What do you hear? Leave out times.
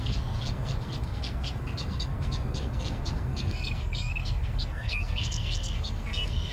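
Wild birds calling in a wetland.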